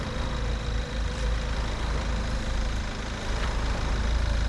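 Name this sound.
vehicle engine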